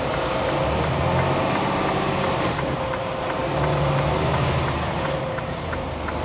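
Heavy semi-truck's diesel engine heard from inside the cab while driving at low speed, getting louder about half a second in as the truck pulls on. Scattered light clicks and a faint high whine sit over it.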